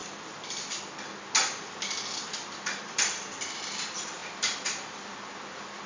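A metal crutch being walked on a hard tiled floor: about half a dozen irregular taps and clicks as its tip strikes down and its fittings knock, over a steady low hum.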